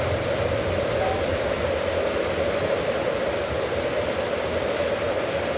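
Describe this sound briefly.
Steady rain falling on corrugated-metal roofing and wet brick paving, an even unbroken hiss.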